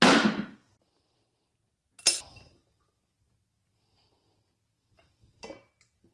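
A riding-mower tire, tossed onto a concrete floor, lands with a loud thump that fades over about half a second. About two seconds later comes a sharp metal clank, and near the end a lighter knock, as the tire changer's cone and the steel rim are lifted off the spindle.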